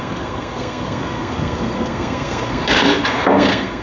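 Meeting-room tone with a steady hum and a faint constant whine. Two brief rustling knocks come about three seconds in, half a second apart.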